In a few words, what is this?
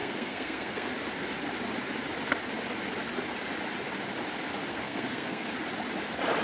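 running water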